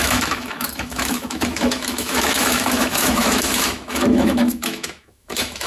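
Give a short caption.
Plastic packaging crinkling and rustling as a clear Lexan 1:10 crawler body is unwrapped and handled: an irregular crackle.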